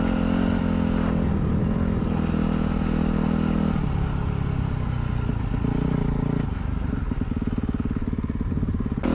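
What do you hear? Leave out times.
Dirt bike engine running hard as it is ridden, its pitch repeatedly rising and falling with the throttle and gear changes.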